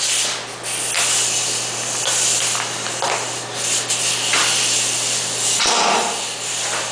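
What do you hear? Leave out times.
Metal clicks and clinks of tools and parts being handled at a small engine's overrunning clutch.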